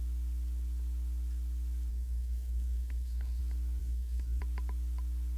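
Steady low electrical hum with a few faint steady tones above it. From about halfway through come a scatter of faint clicks and rustles as a jacket is handled and put on.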